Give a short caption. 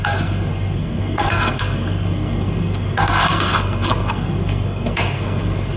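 Metal spoon scraping and clinking inside an opened tin can while scooping out canned mixed fruit cocktail: a handful of separate scrapes.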